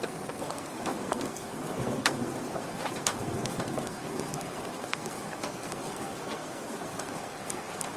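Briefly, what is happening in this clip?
Steady rain falling, with many irregular sharp taps of drops striking a hard surface.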